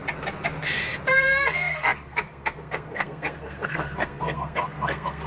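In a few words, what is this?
laughter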